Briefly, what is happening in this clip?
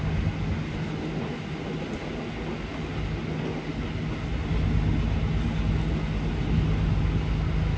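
Fishing boat's engine running with a steady, loud low drone.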